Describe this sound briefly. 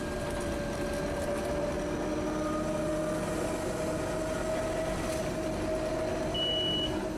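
Scania OmniCity single-deck bus with a Scania DC9 diesel, heard from inside while under way. A steady whine from its broken differential sits over the engine drone, its pitch drifting slowly with road speed.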